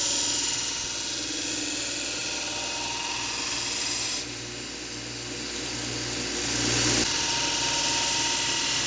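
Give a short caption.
Bucktool belt grinder running with a steel knife blade pressed against the abrasive belt in a bevel jig, grinding the bevel with a steady rasping hiss over the motor's hum. The sound shifts abruptly in level several times.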